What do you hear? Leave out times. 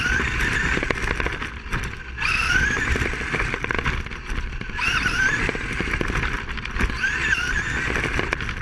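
Onboard sound of an electric RC race car pulling away and lapping a carpet track.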